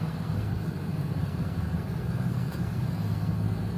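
Parked truck's engine idling with a steady low hum, heard from inside the closed cab while the heater runs.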